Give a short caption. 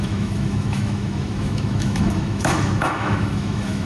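Steady low mechanical hum of a supermarket fish counter.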